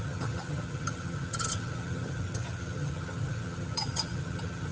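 A few light clinks and taps of kitchenware, including a short rattle of them about one and a half seconds in, over a steady low hum.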